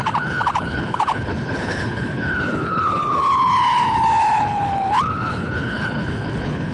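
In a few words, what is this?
siren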